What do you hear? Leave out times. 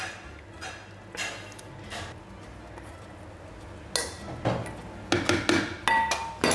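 Metal spatula and stainless-steel bowls knocking and clinking on a steel bench. Soft scraping and taps come first.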